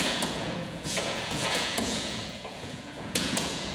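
Boxing gloves striking focus mitts: a run of sharp punch impacts at irregular spacing, several in quick pairs.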